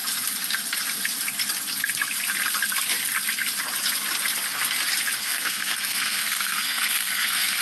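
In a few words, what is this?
frying oil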